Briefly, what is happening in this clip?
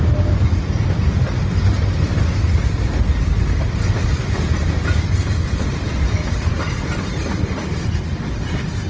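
A train passing: a steady rumble of rolling wagons with the clickety-clack of wheels over the rails.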